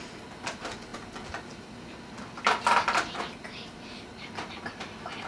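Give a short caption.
Small plastic toy pieces and their packaging being handled.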